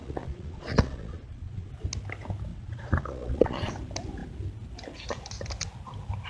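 A young dog mouthing and chewing close to the microphone: irregular clicks and crunches of teeth.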